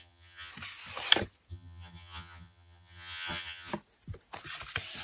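Sheets of paper being pressed down and smoothed by hand on a wooden tabletop as a freshly glued paper square is fixed in place: intermittent rustling and rubbing with a few light taps and a soft thump about two seconds in.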